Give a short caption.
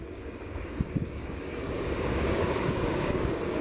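Approaching TER electric multiple unit.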